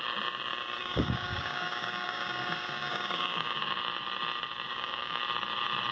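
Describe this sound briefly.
Static hiss and buzz from the speaker of a 1950s Bulova Fidelity 300 All American Five AM tube radio tuned off-station. The owner blames much of the noise on interference from fluorescent lights in the room.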